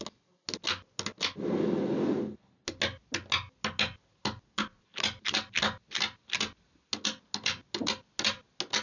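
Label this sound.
magnetic balls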